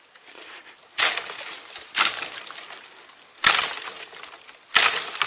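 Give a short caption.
A stick whacking and raking the dry dead lower branches of a spruce.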